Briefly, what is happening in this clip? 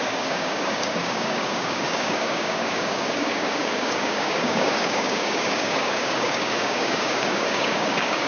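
Water running steadily along the floor of a rock-cut tunnel, a continuous rushing that grows a little louder.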